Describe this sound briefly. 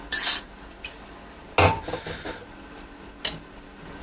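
A scattered series of metal clinks and knocks from small tools or parts being handled on a workbench.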